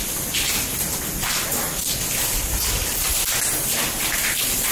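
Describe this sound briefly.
Irregular footsteps and scuffs on a gritty, debris-strewn concrete floor: a string of short crunches and clicks at uneven intervals.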